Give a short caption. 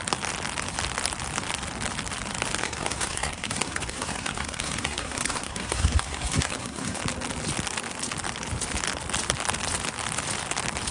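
Steady rain falling, an even hiss dotted with countless separate drop ticks.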